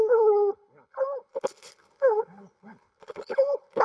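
American foxhound baying at a burrow where a paca has gone to ground: about six loud calls in quick succession, the first ones drawn out and the later ones shorter and broken.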